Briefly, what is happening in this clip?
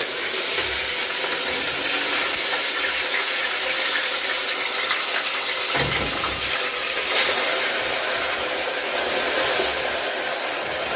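Pieces of raw meat sizzling in hot oil in an enamel pot, a steady hiss of frying.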